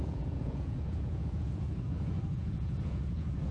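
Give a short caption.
Kawasaki Vulcan 1700 Vaquero's V-twin engine running steadily at cruising speed, heard as a constant low rumble mixed with wind rush on the riding microphone.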